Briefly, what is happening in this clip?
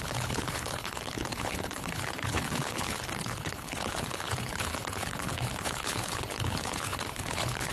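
Steady rain: a dense patter of raindrops falling close to the microphone.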